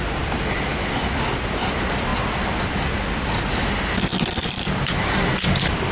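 Craft knife blade scoring masking tape on a fiberglass deck: faint light scratching, then a short louder spell of scraping and rustling about four seconds in, with a couple of sharp clicks.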